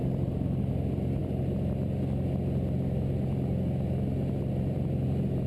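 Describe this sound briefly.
Single-engine propeller plane's piston engine running loud and steady at high power, heard from inside the cabin as the plane takes off and climbs.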